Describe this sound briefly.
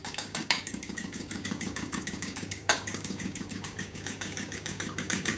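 A fork beating eggs in a stainless steel bowl: rapid, steady clinking of the fork against the metal.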